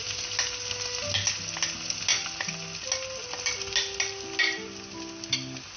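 Onion-tomato masala sizzling in a nonstick pan, with sharp taps and scrapes of a wooden spatula as ground spice paste is added and worked in.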